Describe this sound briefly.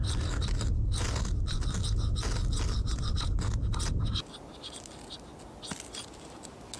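Hatchet blade shaving and scraping wood off a log in many quick strokes over a steady low rumble.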